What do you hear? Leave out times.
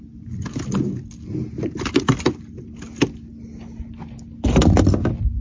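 Smallmouth bass flopping on a boat deck: irregular bursts of thumps and knocks.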